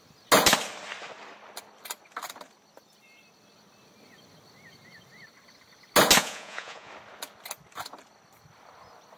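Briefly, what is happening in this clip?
Five shots from a GA Precision Gladius bolt-action rifle in .308 Winchester.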